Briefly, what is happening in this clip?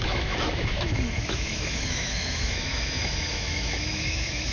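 Huina RC excavators' electric motors whining in short steady tones that switch on and off as the arms and buckets move. Scattered clicks and scrapes come from the buckets working the dirt.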